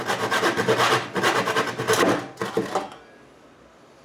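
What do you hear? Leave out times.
Sandpaper rubbed quickly back and forth along the edge of a pine board, in several bursts of scraping strokes.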